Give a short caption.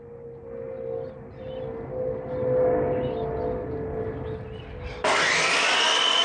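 Ozito mitre saw cutting through a dried tree branch.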